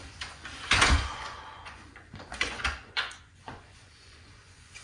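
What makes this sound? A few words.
door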